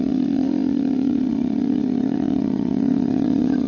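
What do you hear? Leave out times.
Motorcycle engine running steadily, its pitch wavering slightly without rising or falling overall.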